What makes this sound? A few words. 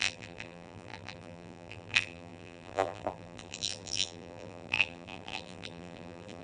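charger cable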